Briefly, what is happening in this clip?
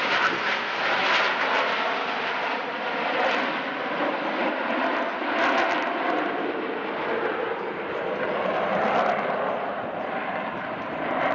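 Four Blue Angels F/A-18 Super Hornet jets flying in diamond formation: steady, loud jet engine noise that drifts slowly in pitch.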